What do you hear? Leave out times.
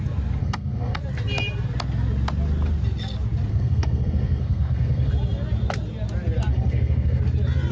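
Knife chopping on a wooden log chopping block as fish is cut.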